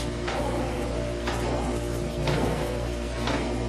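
Low steady hum with a few faint, soft clicks and taps from fried eggplant slices being picked up off a plate and laid into a ceramic baking dish.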